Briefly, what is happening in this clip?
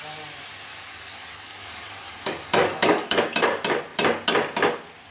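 Hot oil sizzling in a pan.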